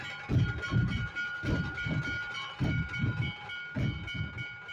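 Large rope-tensioned barrel dhol drums beaten together by a troupe: a fast run of deep booming strokes, about three or four a second, with a steady high ringing tone held over them.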